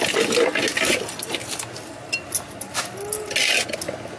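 A fish being scraped and cut against a boti, an upright curved blade fixed to the floor, with a quick run of scraping strokes over the first second. Scattered clicks and clinks follow, and there is a short rasp near the end.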